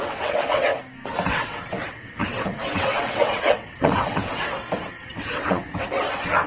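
Dry flour being stirred and scraped around a nonstick frying pan while it is dry-roasted, a gritty rubbing in repeated strokes about a second and a half apart.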